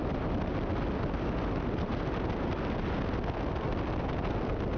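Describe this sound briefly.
Wind buffeting the microphone over the steady rushing noise of a vehicle on the move.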